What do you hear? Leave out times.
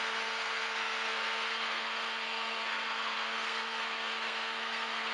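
Electric motor and propeller of a radio-controlled aircraft whining steadily under a rush of wind, heard from the onboard camera.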